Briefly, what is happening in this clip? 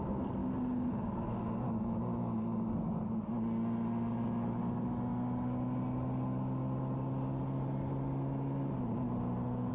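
Formula Junior race car's engine heard from the open cockpit, running hard at high revs.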